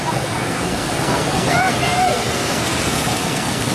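A steady rushing noise on a phone microphone, with one short, high-pitched call from a person's voice about two seconds in.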